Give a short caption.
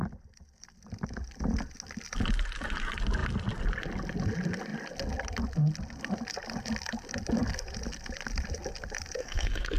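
Water sloshing and gurgling around a camera held at and below the surface, loud and uneven, with many muffled knocks; the high hiss drops out briefly a few times.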